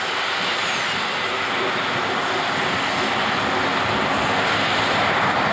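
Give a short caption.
Case IH 9230 Axial-Flow combine harvesting wheat.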